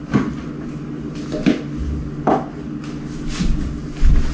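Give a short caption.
Hand tools and a cup being handled: irregular sharp clinks and clicks as pliers are picked up and set against the dishwasher's metal drain hose clamp, over a steady low hum.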